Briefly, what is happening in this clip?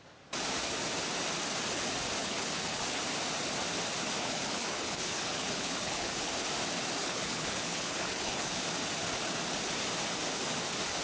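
Waterfall pouring off a rock ledge into a pool.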